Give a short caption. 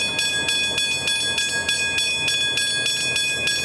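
Heavy diesel machinery at a rail work train running steadily, with a constant high-pitched whine over a low rumble.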